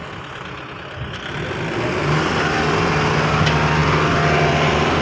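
Diesel tractor engines of a Kubota MU5502 and a John Deere 5405 revving up about a second in, then running hard and steady under load as they strain against the sand-bogged tractor and loaded trolley.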